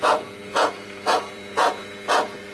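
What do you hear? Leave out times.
Steam exhaust chuffs from an HO-scale Pennsylvania Railroad 0-6-0 switcher's sound decoder, played through its small onboard speaker.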